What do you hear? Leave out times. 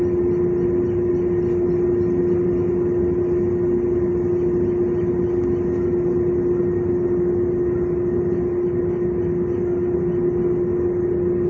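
Steady mechanical drone of building ventilation equipment, one strong humming tone that never changes.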